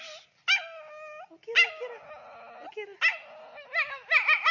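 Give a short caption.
Shih Tzu whimpering and yelping in labour.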